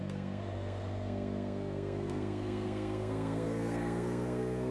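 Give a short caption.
Honda Monkey 125's single-cylinder four-stroke engine running through a full Akrapovic exhaust, heard on board while riding.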